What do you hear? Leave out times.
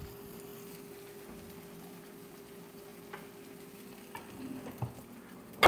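Eggs scrambling in butter in a skillet, sizzling quietly while a spatula stirs and breaks them up, over a faint steady hum.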